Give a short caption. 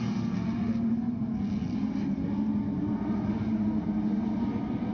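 Dirt-track speedway race cars racing, their engines running hard without a break, the engine note rising and falling as they work around the oval.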